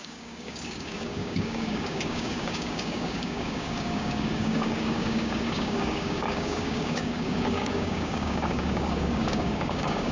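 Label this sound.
car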